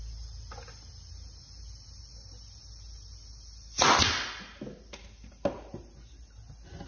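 Pneumatic nail gun firing a nail into the side of a pine shelf about three and a half seconds in: one sharp loud shot with a short trailing hiss. A couple of much lighter knocks follow.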